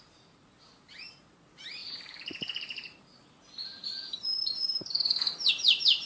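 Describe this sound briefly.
Canary singing.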